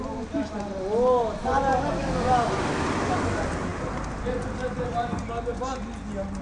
Thalgau, Austria - Walking with refugees III
a group of refugees during a walk from their camp to a church community for an afternoon coffee. This is a regular activity initiated by local volunteers when the first refugees arrived to Thalgau in summer 2015. At the beginning it was mainly Syrians, most of whom meanwhile got asylum and moved to other places, mainly Vienna. The ones remaining are mostly men from Afghanistan and Iraq, who recently got joined by a group from Northern Africa. According to Austria’s current asylum policy they barely have a chance to receive asylum, nevertheless the decision procedure including several interviews often takes more than a year. If they are lucky, though, they might receive subsidiary protection. Despite their everyday being dertermined by uncertainty concerning their future, they try to keep hope alive also for their families often waiting far away to join them some day.
During the last year, the image of refugees walking at the roadside became sort of a commonplace in Austria.